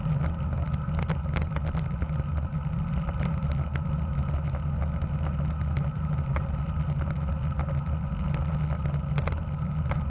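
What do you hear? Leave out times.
Riding noise picked up by a handlebar-mounted camera on a Giant TCR road bike at speed: steady wind rush and tyre rumble on asphalt, with frequent small clicks and rattles from road vibration.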